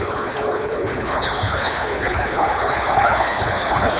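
Basketball bouncing on a hardwood gym floor, a few separate thuds, over the steady chatter of the crowd in the gymnasium.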